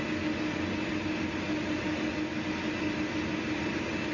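Norvell Auto Revolution spray-tan booth running its spray session: a steady hiss of tanning spray from the nozzles over the steady hum of the booth's machinery.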